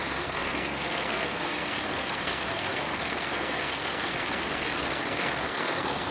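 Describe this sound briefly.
Tractor engine running steadily.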